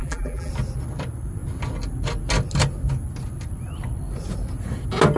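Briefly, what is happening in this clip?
Small metal clicks and taps from ring-terminal lugs, a lock washer and a nut being fitted by hand onto a battery bus bar stud.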